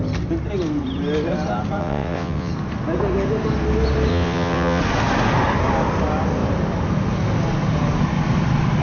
CALLE 2 # 10- 36 BARRIO ARRIBA, Mompós, Bolívar, Colombia - Trombón
Un trombonista de la banda del pueblo ensaya en la puerta de su casa.
30 April 2022